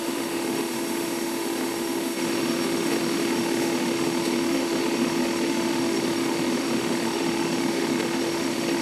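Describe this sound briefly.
Ham pieces frying in a nonstick pan, with a fine sizzle over a steady hum.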